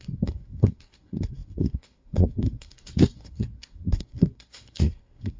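Hand-juggling catches: a camera, a Rubik's cube and a ball thudding and knocking into palms, two or three unevenly spaced knocks a second, with handling thumps as the camera is caught.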